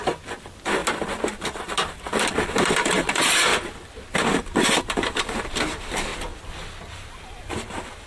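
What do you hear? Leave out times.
Thin sheet-metal panels of a flat-pack tent stove clinking, scraping and clattering as they are fitted together by hand, in irregular bursts with sharp clicks. The panels are warped and won't slot together.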